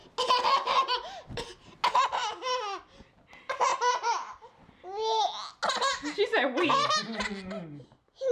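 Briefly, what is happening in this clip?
A toddler laughing and squealing in repeated bursts of giggles, with an adult laughing along.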